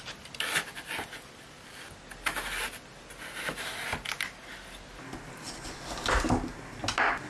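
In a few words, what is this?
knife chopping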